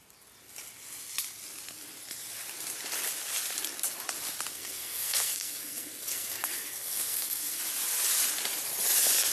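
Footsteps pushing through tall grass and brush: grass swishing and twigs crackling close to the microphone. It starts faint about half a second in, grows louder, and is loudest in a burst of swishing near the end.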